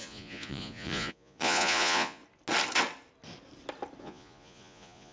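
A steel cup scooping and scraping coarse beetroot malt granules in an iron kadai, the grains rattling against the metal. There are two louder bursts of noise about a second and a half and three seconds in.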